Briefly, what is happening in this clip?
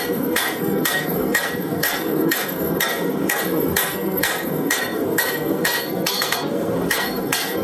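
Hand hammer striking a red-hot steel wakizashi blade, forged from a Nicholson file, on an anvil.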